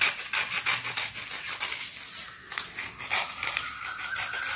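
Scissors snipping through newspaper: a quick run of short, sharp cuts with paper rustling as the strip is cut into small pieces.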